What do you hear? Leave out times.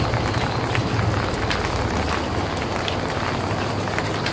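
Steady rain pattering, a dense run of small drop ticks.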